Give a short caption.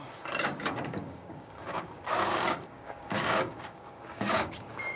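Flatbed trailer strap winch being cranked tight with a winch bar: the strap rubs and scrapes on the winch in repeated strokes.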